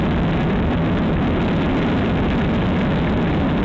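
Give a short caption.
Loud, steady roar inside the cabin of a Boeing 767 rolling out on the runway just after touchdown, with its engines and rushing air braking the jet.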